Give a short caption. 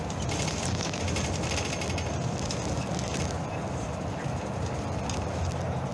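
Steady low engine and road rumble inside a moving vehicle travelling at road speed.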